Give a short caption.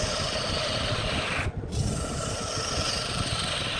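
Wood lathe with a hand-held gouge cutting into a spinning wooden blank: a continuous rough shearing hiss of the cut.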